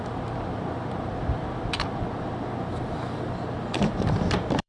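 A steady hiss with a sharp double click about two seconds in and a quick cluster of clicks and knocks near the end, followed by a sudden burst of loud, even static.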